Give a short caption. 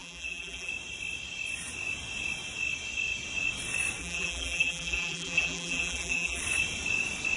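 Night chorus of crickets and other insects: a steady high trill, with a higher shimmering layer that swells now and then.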